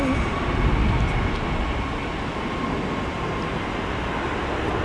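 Steady rumble of jet airliner engines on the airfield, with a faint steady high whine over it and a slight swell about half a second in.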